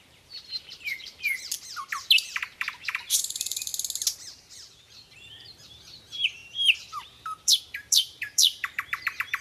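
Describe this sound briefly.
Tailorbirds calling at a nest with young: repeated sharp chirps and quick sweeping notes, with several rapid runs of notes.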